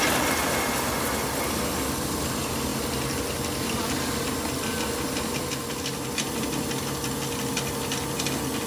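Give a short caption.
Manual metal lathe running and turning a large metal gear blank, a steady mechanical clatter of the machine and cut.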